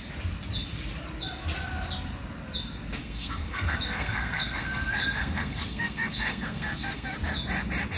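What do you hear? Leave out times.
Coucal and chick at the nest, making a few faint short chirps over a steady low rumble.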